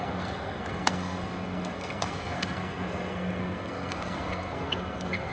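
Badminton rackets striking shuttlecocks on several courts in a large hall: sharp clicks at irregular intervals, the loudest about a second in, with a few short high squeaks of shoes on the court floor near the end, over a steady low hum.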